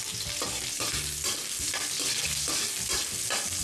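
Cubed potatoes and chopped garlic sizzling in hot oil in a wok, while a metal spatula stirs and scrapes against the pan about two to three strokes a second.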